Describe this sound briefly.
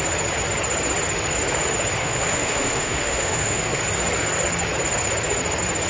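River water flowing over a stony bed.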